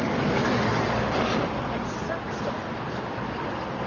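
Street ambience on a city sidewalk: a steady wash of traffic noise with indistinct voices in the background.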